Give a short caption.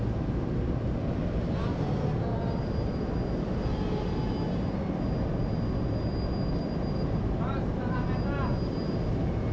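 Diesel engine of a CC 206 diesel-electric locomotive running with a steady deep rumble as the locomotive moves slowly up to the carriages to be coupled on. Voices are heard over the rumble.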